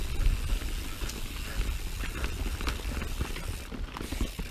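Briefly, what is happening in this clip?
Mountain bike descending a dirt singletrack: rumble of tyres and wind with the rear hub's freewheel ratcheting as the bike coasts.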